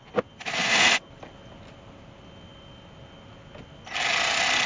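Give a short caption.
Power driver spinning a socket on a heater-hose clamp screw.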